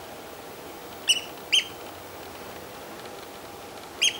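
A bird calling: four short, sharp, high calls, a pair close together about a second in and another near the end, over a faint steady background hiss.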